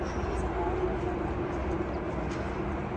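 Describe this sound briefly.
Steady outdoor background noise with a continuous low drone.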